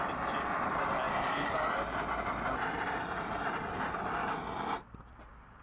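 Blowtorch flame rushing with a steady loud hiss. It shuts off suddenly near the end.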